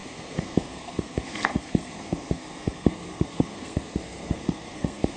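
Mediate chest percussion: a fingertip tapping on a finger pressed to the chest wall, giving short low taps in quick pairs, about three to four a second, starting about half a second in. The examiner is percussing along the sternal border at the second intercostal space to mark the edges of the vessel bundle's dullness.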